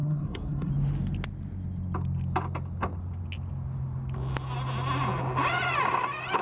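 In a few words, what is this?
impact driver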